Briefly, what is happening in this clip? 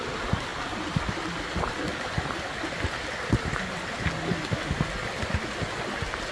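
Steady rushing of a small woodland stream.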